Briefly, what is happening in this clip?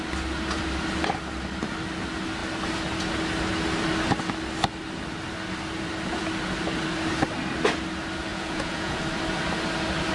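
A steady mechanical hum, like a small motor or fan running, with a few scattered light clicks and knocks.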